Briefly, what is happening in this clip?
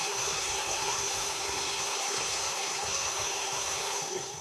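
Electric blender running steadily, puréeing boiled ají amarillo chili peppers with a little water into a paste.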